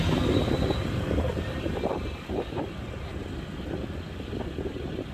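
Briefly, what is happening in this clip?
City street traffic.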